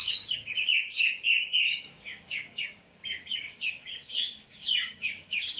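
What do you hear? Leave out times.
A group of ducklings peeping nonstop, many rapid high calls overlapping, with a few short lulls.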